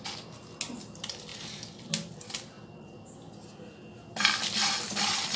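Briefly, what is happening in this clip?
Whole spices, almonds, coriander seeds and dried red chillies, dropped by hand into a dry non-stick frying pan with scattered sharp clicks.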